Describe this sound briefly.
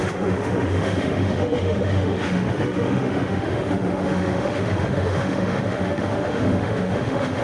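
Small homemade motorised rail trolley running steadily along the track: a constant engine drone with its wheels rumbling over the rails.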